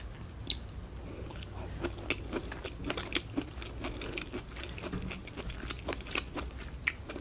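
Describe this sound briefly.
Close-miked mouth sounds of chewing a mouthful of rice with shrimp and scallops: many small, quick crunches, clicks and wet smacks. A plastic fork scrapes and taps the plate now and then.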